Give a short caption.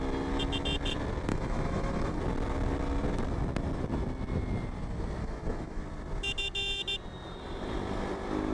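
KTM 250 Duke's single-cylinder engine under way.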